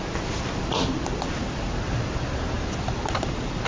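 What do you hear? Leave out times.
Handling noise: a few light clicks and taps.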